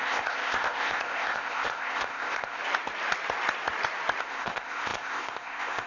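Large audience applauding, many hands clapping in a dense patter that thins a little near the end.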